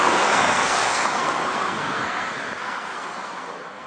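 Road traffic of cars and motorbikes passing, a steady rush of noise that fades out gradually from about a second in.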